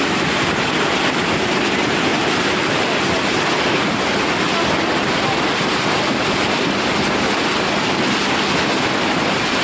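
Steady rush of wind and water aboard a boat on open water, with wind buffeting the microphone and a faint low engine hum underneath.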